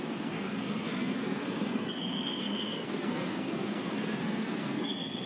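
Steady rumble of vehicles moving across a railway level crossing, with two short high-pitched squeals, one about two seconds in and one near the end.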